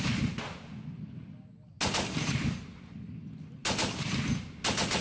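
Browning M2 .50-calibre heavy machine gun firing four short bursts: one at the start, one about two seconds in, one near four seconds and one about five seconds in. Each burst is a quick string of heavy shots followed by a long fading echo.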